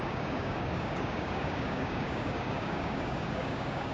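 Steady rushing noise of ocean surf breaking on the shore.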